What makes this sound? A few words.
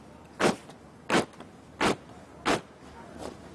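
marching footsteps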